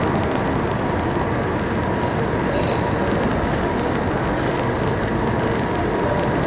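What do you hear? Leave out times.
Steady background noise of a busy indoor space, an even rumble and hiss without distinct voices, with a few faint clicks.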